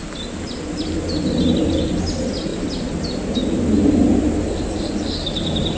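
Small birds singing in the open: short high chirps, each dropping in pitch, repeated over and over, over a low rumble that swells twice.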